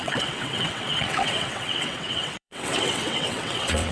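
Hands digging and sloshing in muddy water at a mud crab burrow, with small splashes and clicks, over a steady pulsing insect trill. The sound drops out for a moment a little past halfway, and there is a low thump near the end.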